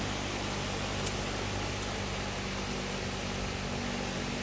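Small quadcopter drone hovering, its propellers giving a steady hum of several low tones over an even hiss.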